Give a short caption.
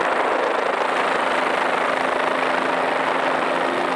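Helicopter engine and rotor noise, a loud, steady drone that stays even throughout.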